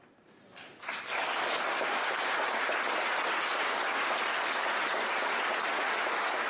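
Audience applauding, starting suddenly about a second in and holding steady and loud.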